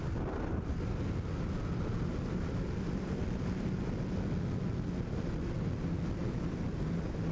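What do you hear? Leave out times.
2005 Kawasaki ZX12R's inline-four engine running steadily at cruising speed, with wind rush over the microphone.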